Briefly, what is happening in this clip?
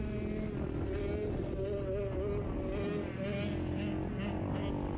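Dirt bike engines running hard and revving, the pitch rising and falling with the throttle.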